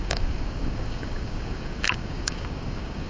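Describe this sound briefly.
Sound heard underwater: a faint hiss with about six sharp clicks and ticks at irregular intervals.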